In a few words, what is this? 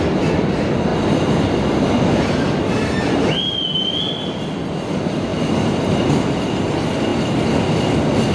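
train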